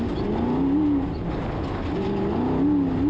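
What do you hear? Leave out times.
Off-road race car's engine revving hard and pulling through the gears, its pitch climbing several times as the car accelerates, over a constant rush of wind and driving noise picked up by a bonnet-mounted camera.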